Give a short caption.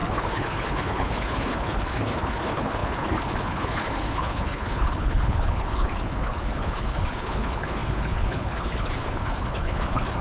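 Steady rushing of running water, like a stream.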